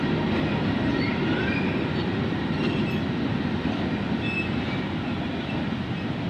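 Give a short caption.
A freight train of boxcars hauled by an electric locomotive rolls past at close range with a continuous low rumble.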